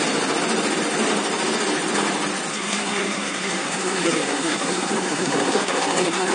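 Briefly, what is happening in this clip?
Wide-format roll laminating machine running steadily, its rollers drawing a printed vinyl sheet through under the laminating film.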